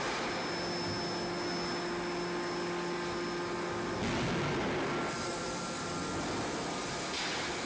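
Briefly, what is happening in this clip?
Loud, steady din of a hot die-forging line running, centred on a 125 kJ CNC hydraulic die-forging hammer: constant machine hiss and hum, with a few louder surges through it.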